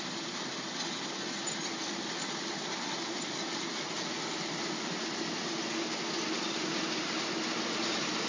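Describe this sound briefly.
New Holland TR98 combine harvester running while it cuts soybeans.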